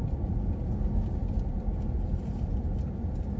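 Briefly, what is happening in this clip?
Steady road and engine noise heard from inside a car cabin with the windows up, while driving along a paved highway: a low, even rumble of tyres and engine.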